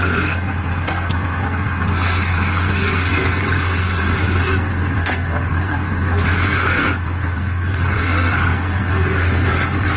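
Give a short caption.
A hand-held turning chisel cutting a spinning wooden vase on a lathe: a continuous scraping hiss of the blade shaving the wood over a steady low hum, with the cutting noise dropping out briefly a few times as the tool eases off.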